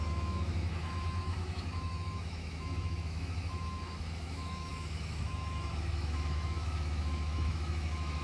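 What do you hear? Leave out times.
Reversing alarm on a heavy diesel construction machine.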